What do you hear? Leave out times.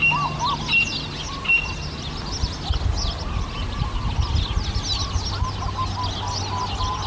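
Hens clucking softly as they forage, over many wild birds chirping and singing.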